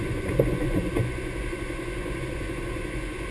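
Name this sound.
UTV engine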